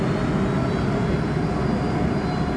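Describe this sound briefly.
Steady cabin noise of a Boeing 757 taxiing, heard from a window seat beside the wing: its Rolls-Royce RB211 turbofans running at low taxi thrust, a deep rumble with a faint high whine above it.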